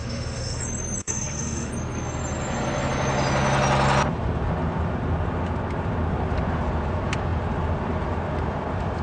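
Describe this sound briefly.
Car engine and road noise heard from inside the car's cabin in slow city traffic.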